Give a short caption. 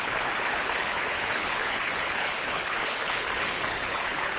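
Audience applauding.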